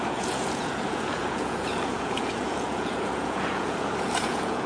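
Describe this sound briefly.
Steady harbour ambience: a low, even engine rumble from ship traffic under wind and water noise.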